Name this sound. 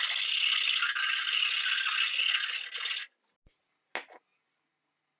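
hand file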